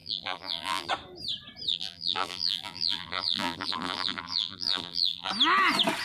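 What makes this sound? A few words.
chicken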